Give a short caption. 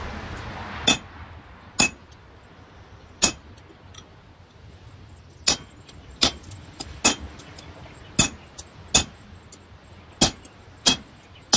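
Hand hammer striking a cold chisel held on a steel leaf on the anvil, cutting in its veins.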